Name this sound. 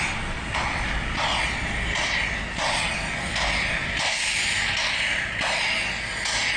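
steam locomotive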